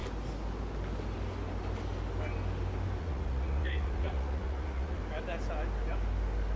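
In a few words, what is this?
knocks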